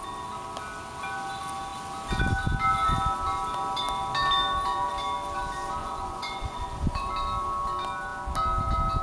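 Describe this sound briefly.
Wind chimes ringing continually, their notes struck at random and overlapping as they ring on. A few low rumbles come and go.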